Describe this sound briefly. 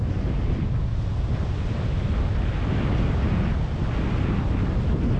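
Surf breaking and washing over a rocky shoreline, heavily buffeted by wind on the microphone, a loud steady rumble that swells and eases gently.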